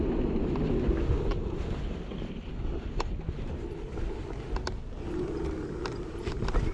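Mountain bike riding along a trail: a steady rumble of tyres and wind on the microphone, with scattered clicks and knocks from the bike.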